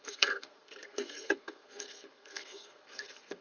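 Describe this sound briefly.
Diamond sharpening stone of a KMFS Rival guided sharpener scraping along a steel knife blade in quick repeated strokes, with light clicks and taps.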